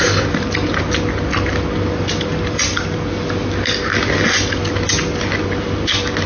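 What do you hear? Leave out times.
Close-up eating of a sauced crab claw: irregular sharp cracks and clicks of shell between the teeth, with wet mouth sounds, over a steady low hum.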